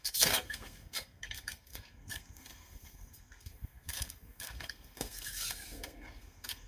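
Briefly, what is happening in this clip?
DeWalt DCD771 cordless drill/driver driving a screw through a metal gate bracket into a wooden rail.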